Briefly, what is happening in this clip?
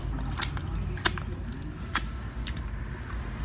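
Close-up eating sounds: chewing with wet mouth clicks and smacks.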